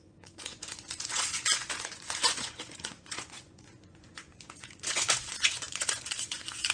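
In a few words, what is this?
foil wrapper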